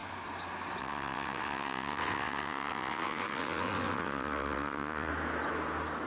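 A car passing close by on the street: its engine and tyre noise swell to a peak about three seconds in and then fade, and the low engine hum drops in pitch as it goes past. Small birds chirp briefly near the start.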